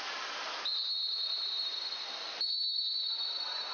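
Referee's whistle in a water polo match: a long blast lasting nearly two seconds, then a second long blast straight after, over the general din of the pool.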